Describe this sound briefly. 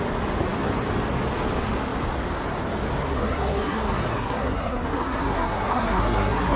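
City street traffic: cars and other motor vehicles driving past over a cobbled road, their tyres and engines making a continuous rumble.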